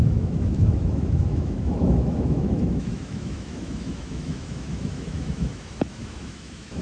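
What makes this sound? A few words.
thunderstorm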